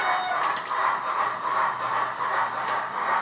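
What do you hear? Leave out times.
Steam Beyer Garratt sounds from a Loksound V4 decoder in a Heljan model locomotive, played through a small sugar cube speaker: a steady, even rhythm of exhaust chuffs as the loco gets under way.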